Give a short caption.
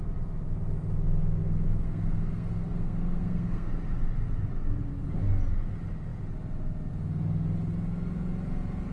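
Bugatti Chiron Sport's quad-turbo W16 engine pulling at a steady low drone, heard from inside the cabin.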